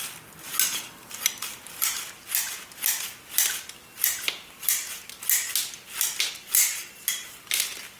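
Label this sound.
scissors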